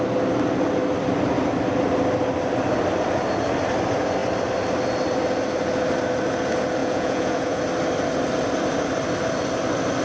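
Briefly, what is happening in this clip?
Semi-truck diesel engines idling: a steady drone with a thin high whine held over it.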